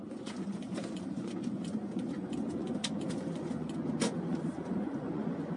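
Car road and engine noise heard inside the cabin, growing a little louder as the car picks up speed, with scattered sharp clicks and ticks throughout, the loudest about three seconds in and just after four seconds.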